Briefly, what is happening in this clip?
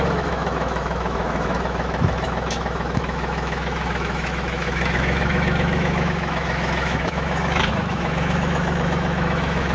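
Yanmar 1145 tractor's diesel engine running steadily while pulling a five-shank subsoiler through the soil, its note stepping up and down with the load. A few short knocks stand out over it.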